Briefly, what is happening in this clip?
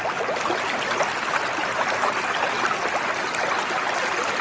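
Water pouring steadily from a sheet-waterfall spillway into a koi pond, a continuous splashing rush.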